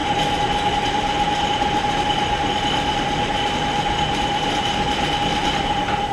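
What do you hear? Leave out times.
Clausing 1500 lathe's 7.5 hp three-phase motor running on a variable frequency drive.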